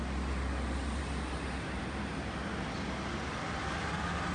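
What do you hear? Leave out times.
Street traffic.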